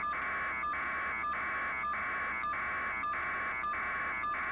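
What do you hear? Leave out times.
Helicopter running on the ground with its main rotor turning.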